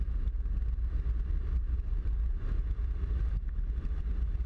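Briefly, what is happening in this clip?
A 4WD driving along an unsealed dirt and gravel road, picked up by a vehicle-mounted GoPro: a steady, heavy low rumble of tyres on the corrugated surface, with wind and many small clicks and rattles.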